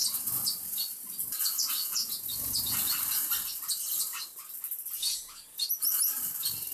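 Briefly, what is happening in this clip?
A flock of Gouldian finches chirping: a steady scatter of many short, high calls, with wings fluttering now and then as the birds hop and fly between branches.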